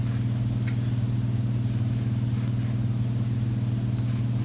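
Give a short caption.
Steady low hum with a fainter higher overtone, unchanging throughout.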